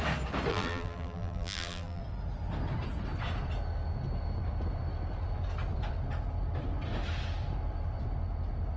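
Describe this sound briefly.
Diesel-electric locomotive (an EMD SD40-2XR with its 16-cylinder 645 two-stroke engine) running under load while switching cars: a heavy steady rumble, with a high whine that slides slowly up and down in pitch.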